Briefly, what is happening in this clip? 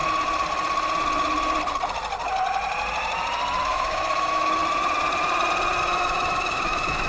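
Axial Yeti XL RC truck's electric motor and gear drivetrain whining as it drives.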